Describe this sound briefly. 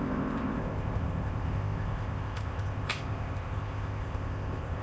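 Dennis Dart SLF single-deck bus heard from inside the saloon, its diesel engine running steadily under way.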